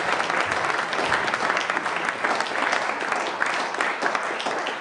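Audience applauding, a dense steady patter of clapping hands that begins to die away near the end.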